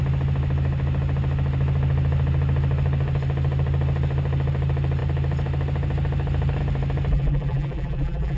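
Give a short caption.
Robinson R44 helicopter in flight: a steady low drone of the engine and rotors, heard from inside the cabin, swelling and easing slightly.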